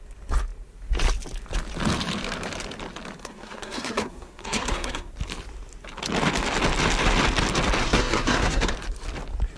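A cockpit cover crinkling and rustling as it is handled and fitted over a kayak's cockpit, with dense crackling and light knocks. It comes in two stretches, the second, from about six seconds in, the louder.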